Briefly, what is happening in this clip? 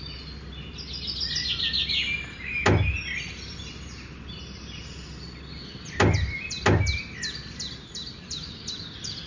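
Birds chirping, with about a dozen sharp wooden knocks, several in quick pairs, as small craft-stick parts of a model house are set in place.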